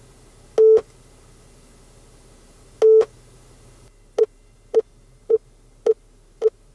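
Auto echo-cancellation calibration beeps from an aftermarket wireless CarPlay/Android Auto adapter, played through the car's audio system while the adapter measures the microphone's delay. There are two longer beeps about two seconds apart, then a run of short beeps at the same pitch, about two a second.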